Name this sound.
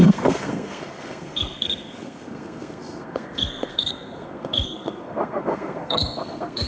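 marmot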